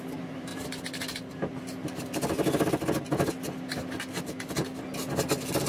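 A utensil scraping down the sides of a stainless steel mixing bowl through a thick yogurt and protein-powder mixture, in quick, uneven strokes that grow louder around the middle. A steady low hum runs underneath.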